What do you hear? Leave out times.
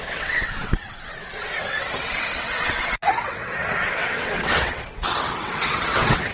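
Radio-controlled cars running on a dirt track, their motors whining up and down in pitch as they accelerate and slow.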